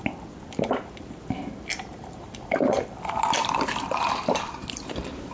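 Close-miked gulping as a person drinks from a cup: three loud swallows, at the start, about half a second in and about two and a half seconds in, followed by quieter sounds.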